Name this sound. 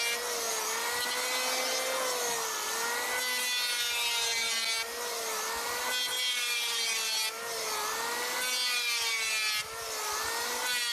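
power planer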